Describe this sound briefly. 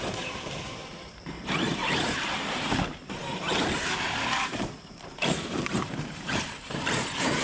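Arrma Outcast 8S RC stunt truck driven hard on loose dirt.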